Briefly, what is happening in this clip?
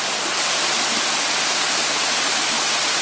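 Steady rush of a tall waterfall pouring and splashing down a steep, tiered rock face, without change.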